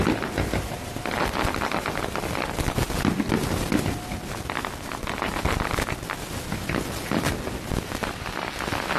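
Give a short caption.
Aerial fireworks crackling densely, a rain-like stream of rapid pops from crackling stars.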